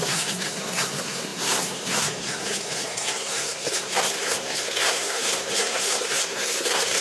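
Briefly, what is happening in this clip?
Shallow, muddy stream water splashing and sloshing as a woven bamboo fish trap is pushed and worked through it by hand, with many short splashes over steadily running water.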